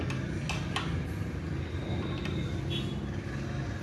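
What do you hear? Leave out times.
A few faint, light metallic clicks as a fitting on a Dongfeng R175 diesel engine is turned by hand, over a steady low background hum.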